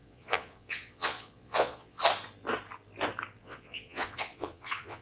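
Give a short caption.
Close-miked eating.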